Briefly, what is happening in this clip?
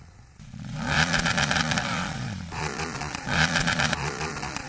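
KTM 890 Duke R's parallel-twin engine revved repeatedly at standstill in short throttle blips, each rising and falling back to idle, first through the stock exhaust.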